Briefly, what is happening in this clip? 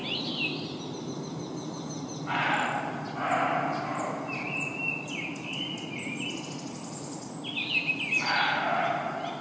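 Roe deer barking.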